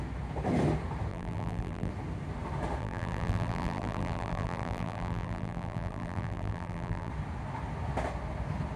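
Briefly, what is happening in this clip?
Class 334 electric multiple unit running at speed, heard from inside the carriage: a steady rumble of running gear and traction motor fans, with a few brief knocks over the track.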